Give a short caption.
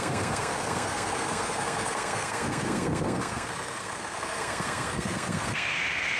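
Slow road traffic in a flooded street: car engines running at low speed as cars and a pickup roll through standing water.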